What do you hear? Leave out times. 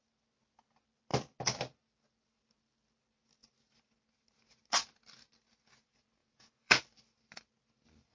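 A cardboard retail box and its packaging being opened and unpacked by hand on a wooden desk: scattered sharp clicks, taps and knocks.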